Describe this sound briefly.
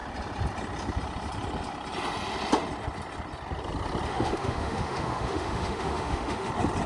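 Kubota M6040 tractor's diesel engine running steadily while it pulls a working round baler through rice straw.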